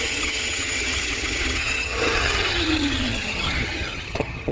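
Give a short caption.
Handheld angle grinder cutting the flange off a steel exhaust downpipe with a steady high whine.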